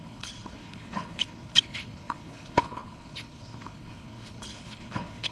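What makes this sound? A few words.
tennis ball machine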